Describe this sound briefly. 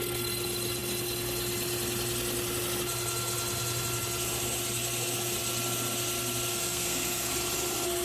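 Table saw running while a cordless drill spins a square wooden blank through a dowel-making jig, the saw blade shaving it round.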